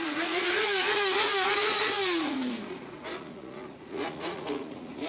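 Sport motorcycle engine revved hard and held high, its pitch wavering, for about three seconds before the revs drop away. It is followed by shorter blips of the throttle, rising and falling.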